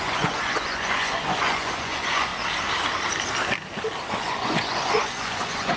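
4WD off-road RC buggies racing on a dirt track: a restless, hissing mix of small drivetrain whine and tyres on dirt, with a brief drop about three and a half seconds in.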